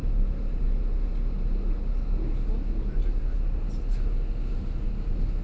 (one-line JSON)
{"title": "Hallbergmoos, Germany - S Bahn S8", "date": "2014-05-06 20:29:00", "description": "S- Bahn, Line S8, In the compartment", "latitude": "48.31", "longitude": "11.72", "altitude": "459", "timezone": "Europe/Berlin"}